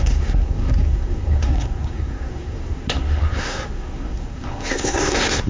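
Light clicks of chopsticks picking up a piece of oven-baked soy-garlic chicken, then, about four seconds in, a person biting into it and chewing.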